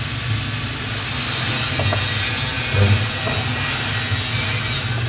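Steady hiss of background noise that gets a little louder about one and a half seconds in, with a faint click about two seconds in.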